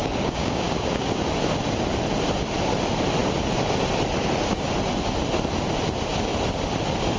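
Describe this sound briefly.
Steady wind rush on the microphone of a Honda VFR800X motorcycle riding at constant road speed, a loud even noise mostly low in pitch, with the bike's running sound mixed in and no gear changes or revving.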